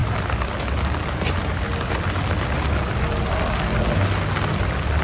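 Steady rain on a wet city street: an even hiss with a few sharper drop ticks, over a low rumble of traffic.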